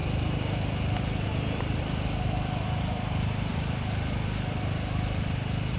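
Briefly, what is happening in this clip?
Steady low rumble of a distant F/A-18C Hornet's twin jet engines as it flies in on landing approach, with faint bird chirps.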